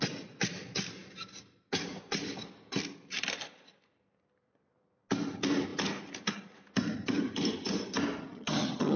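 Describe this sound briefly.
Metal spoon scraping and chipping thick frost off a freezer shelf in rapid strokes.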